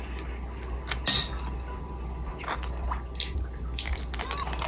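Small household objects being handled: a sharp clink about a second in, a few light ticks, and another clink near the end, over a faint low hum.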